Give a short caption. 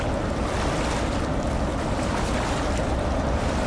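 Steady outdoor background noise: an even, low rumbling hiss with no distinct events.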